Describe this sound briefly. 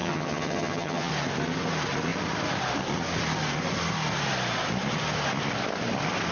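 Mitsubishi Lancer Evolution rally car's engine running, heard from inside the cabin, with a steady rapid crackle of pops.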